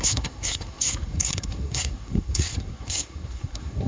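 Hand ratchet with a half-inch socket clicking in repeated short rasps as it is swung back and forth, backing off the wiper-arm retaining nut. The rasps come in quick runs, with a gap of about a second a little past the middle.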